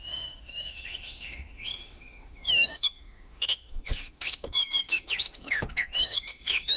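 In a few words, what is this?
magpie-robin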